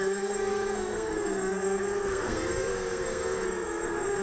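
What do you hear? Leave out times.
Graupner Alpha250 racing quadcopter's brushless motors and propellers whining as it flies, the pitch gliding up and down with the throttle, recorded by the onboard camera.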